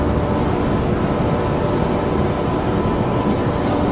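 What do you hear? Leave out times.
Steady background hum and hiss with several constant low tones.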